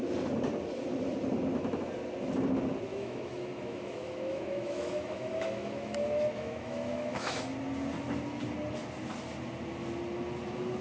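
Tokyo Metro new 05 series train's Mitsubishi VVVF inverter and traction motors whining as the train accelerates away from a station, several tones climbing steadily in pitch, over the rumble of wheels on rail inside the car. A few short knocks and clacks come through, the clearest about seven and a half seconds in.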